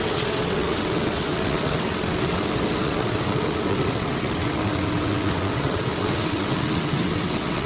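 Car engines running at low speed in a narrow street: a steady low hum over constant traffic noise.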